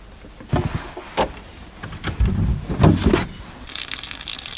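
A wooden spoon knocks a couple of times against a camping sandwich-toaster pan as roasted paprika is scraped out, then a run of heavier thumps and knocks as someone moves through the camper van, loudest about three seconds in. A steady hiss starts near the end.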